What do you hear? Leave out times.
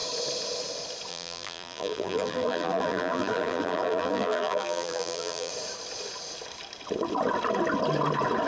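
Scuba regulator breathing heard underwater.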